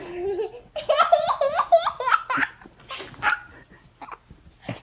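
Young girl laughing in quick, high-pitched giggles, with a short breathy lull midway and a loud, high burst of laughter right at the end.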